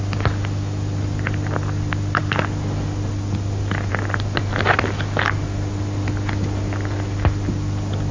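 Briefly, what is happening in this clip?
Round paper stickers being peeled off a backing sheet and pressed onto paper.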